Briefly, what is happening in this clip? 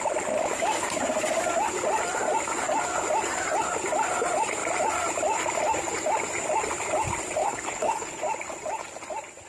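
White-breasted waterhen (ruak-ruak) calling.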